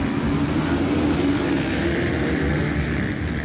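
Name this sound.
dirt bikes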